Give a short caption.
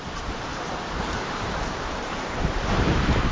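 Wind buffeting the microphone.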